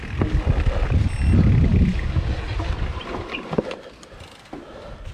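Mountain bike riding over a rough, grassy trail, with wind buffeting the microphone and the bike rattling. The rumble dies down about two and a half seconds in as the bike slows to a stop, leaving a few clicks and rattles.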